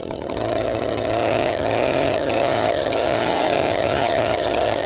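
A 070-type two-stroke chainsaw running loud at high revs, its engine speed dipping and climbing back again and again from about one and a half seconds in.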